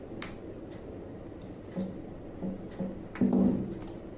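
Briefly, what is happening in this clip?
Small clicks and light knocks of plastic LED bulbs being handled and fitted into a lamp holder.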